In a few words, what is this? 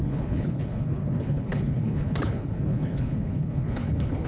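chess pieces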